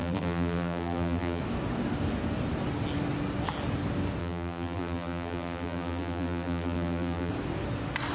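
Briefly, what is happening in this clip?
Steady ballpark crowd chatter with a low steady hum.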